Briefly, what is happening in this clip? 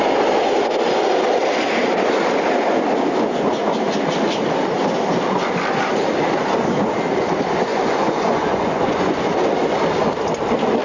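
An InterCity 125 high-speed train passing close by, with a loud steady rumble of the coaches on the track.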